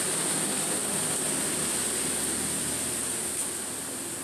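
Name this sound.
water spray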